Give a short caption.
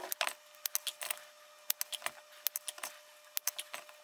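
Many small sharp clicks and light metallic rattling as the thin wire leads of loose RGB LEDs knock together while they are picked from a pile, mixed with the snips of flush cutters trimming the leads.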